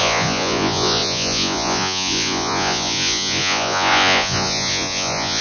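A garden hose spray nozzle jets water onto the floor of an emptied plastic kiddie pool, rinsing silt toward the drain: a steady spray hiss.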